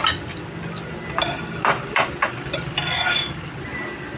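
Metal spoons clinking against ceramic bowls while eating noodle soup: a few sharp clinks, the two loudest a little under two seconds in and just after.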